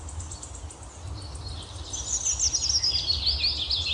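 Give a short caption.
Small songbirds singing, with quick high chirps and falling trills that come and go in bouts, over a low steady rumble.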